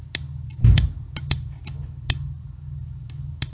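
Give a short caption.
Computer mouse clicks, about nine scattered irregularly, over a low steady hum.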